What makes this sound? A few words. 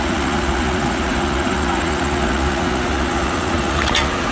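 mechanical hum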